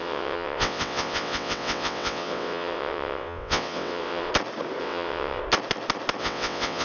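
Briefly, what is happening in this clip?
AR-15 pistol firing semi-automatic.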